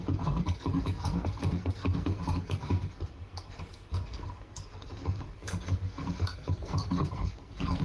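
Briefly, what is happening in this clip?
Steel stand rod of a boom-stand microscope being twisted by hand into its base.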